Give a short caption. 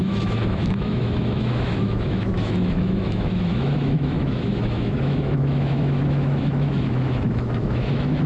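Mercury Racing 300R outboard running hard on a speedboat at around 40 mph.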